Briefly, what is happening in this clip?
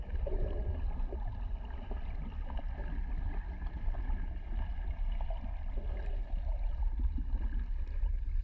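Underwater ambience.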